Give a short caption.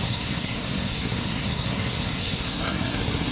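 Circular saw bench ripping sengon wood into battens: the spinning blade cutting along the boards over a steady low drone from the saw's drive.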